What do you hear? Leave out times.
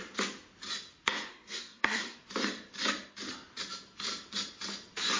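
Stiff wooden-backed brush scrubbing grass clippings off the perforated metal flywheel screen of a Honda GCV160 engine.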